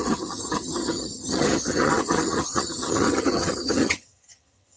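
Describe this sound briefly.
Handheld gas torch flame hissing steadily as it is passed over wet acrylic pour paint, heating the surface so cells rise.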